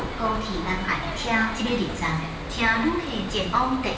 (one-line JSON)
{"title": "Taipei Station, Taipei city, Taiwan - In the station hall", "date": "2017-03-03 06:43:00", "description": "In the station hall, Station information broadcast", "latitude": "25.05", "longitude": "121.52", "altitude": "29", "timezone": "Asia/Taipei"}